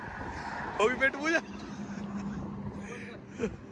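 Traffic passing on a highway, with wind on the microphone and a low steady hum from about one and a half seconds in until shortly before the end.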